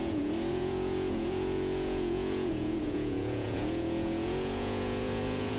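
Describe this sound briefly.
Mega truck's engine heard close up from beneath the truck: idling low and steady.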